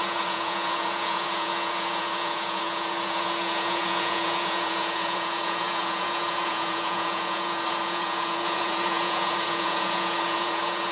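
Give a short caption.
A wood router spindle on a CNC router table runs with a steady high whine while its bit carves the workpiece. A dust collector runs underneath.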